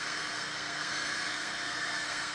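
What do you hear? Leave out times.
Pressure washer engine running steadily, with the hiss of high-pressure water spraying on concrete that swells a few times.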